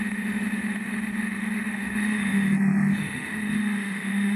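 A multirotor quadcopter's electric motors and propellers in flight, a steady buzzing hum that wavers slightly in pitch and loudness as the throttle changes.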